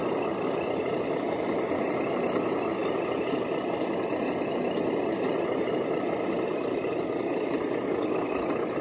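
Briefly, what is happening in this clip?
Steady diesel truck engine sound, running evenly without letup.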